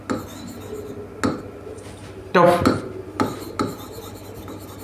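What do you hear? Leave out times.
Marker pen writing on a whiteboard: short strokes and light taps of the tip as words are written.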